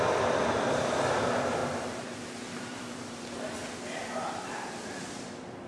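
Compumill 3000 CNC vertical milling machine running a short program with no part in it, a steady whirring of its drives as it moves. The noise is loudest for the first two seconds, then eases off, and drops again near the end.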